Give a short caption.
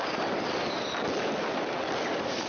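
Recorded fireworks barrage: many bangs and crackles merging into a steady din, with a few faint whistles that fall in pitch.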